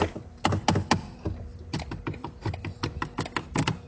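A rapid, irregular series of clicks from a BMW M4's centre-console controls being pressed and turned by hand.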